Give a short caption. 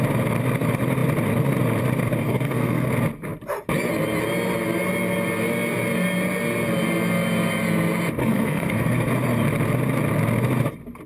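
Radio-controlled model boat's motor running steadily with a constant pitch.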